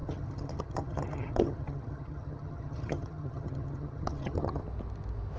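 A cat biting and pawing at a plastic gacha capsule toy: irregular light clicks and taps of teeth and claws on the hard plastic, with one sharper knock about a second in.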